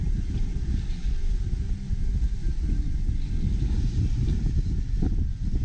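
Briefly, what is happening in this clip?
Wind buffeting the camera's microphone on a sailing yacht under way: a loud, gusty low rumble that rises and falls unevenly, with the hiss of the water along the hull beneath it.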